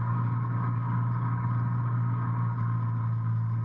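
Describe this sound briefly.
Inboard engine of an MB Sports B52 wakesurf boat droning at a steady speed, a constant low hum, mixed with the rush of water from the boat's wake.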